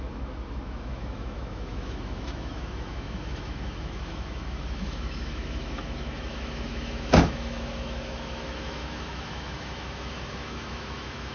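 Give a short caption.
Car engine idling steadily, a low even hum.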